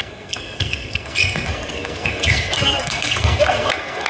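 Table tennis ball clicking off bats and the table at an irregular pace, with a few short squeaks and low thuds.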